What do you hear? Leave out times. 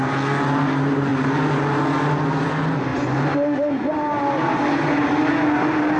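Engines of a pack of modified sedan race cars running together on a dirt speedway: a continuous, steady engine drone, its several tones shifting in pitch now and then as the cars lap.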